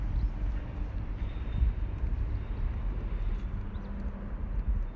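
Steady rumble of road traffic on the highway overpass overhead.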